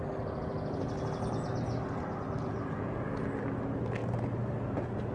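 Outdoor background: a steady low mechanical drone with several held tones, like a distant engine. A short, rapid, high-pitched trill runs from about half a second to one and a half seconds in.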